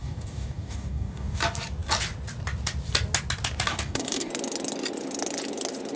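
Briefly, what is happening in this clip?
Hand float pressing and tamping loose gravel into wet concrete: faint, irregular clicks and scrapes of the stones against the float and each other.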